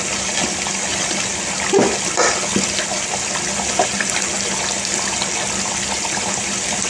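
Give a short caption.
Chicken sambal sauce simmering in a metal pot, a steady bubbling hiss with scattered sharp pops and clicks.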